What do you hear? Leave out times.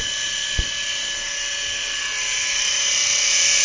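Three-head rotary electric shaver running steadily with a high whining motor hum while it is passed over the face to finish off the remaining stubble.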